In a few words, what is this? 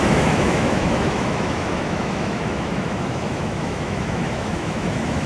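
ocean waves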